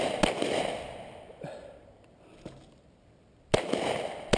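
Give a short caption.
A string of about nine .38 Super pistol shots fired at an irregular pace, each with a short echoing tail.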